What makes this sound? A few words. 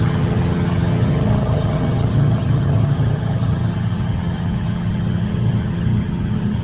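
motor hum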